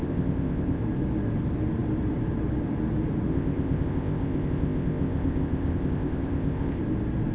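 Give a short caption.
Steady in-flight cabin noise of a Boeing 777-200ER at a window seat: the even rush of airflow and the drone of its Rolls-Royce Trent turbofans, with a steady low hum running underneath.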